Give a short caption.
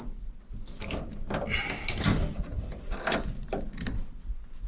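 Irregular clicks, knocks and rustling from pliers being handled and worked against a sheet-metal air handler cabinet.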